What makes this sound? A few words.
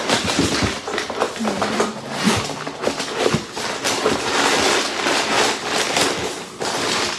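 packaging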